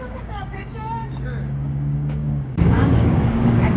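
Outdoor ambience: people talking faintly over a steady low hum, which gets louder about three seconds in.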